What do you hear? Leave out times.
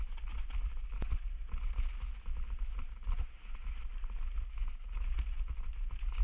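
Mountain bike riding fast down a muddy forest trail: steady wind rumble on the microphone, tyre noise over the wet dirt, and frequent knocks and rattles from the bike over bumps.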